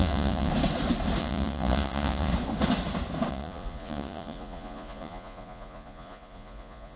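Container freight train's wagons rumbling along the rails as the train moves away, with a few sharp clacks about one and a half to three and a half seconds in. The sound then fades steadily.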